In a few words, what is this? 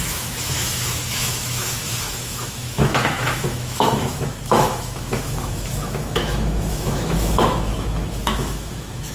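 wok stirring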